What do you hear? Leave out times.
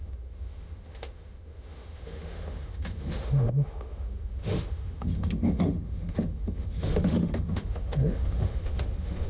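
Tools and parts clicking and knocking inside a Goodman gas furnace over a steady low hum.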